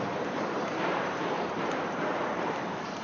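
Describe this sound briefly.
Small scissors snipping and rustling through short grass and leaf litter, irregular little clicks over a steady background hiss.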